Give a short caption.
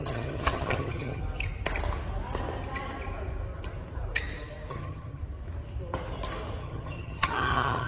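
Badminton rally.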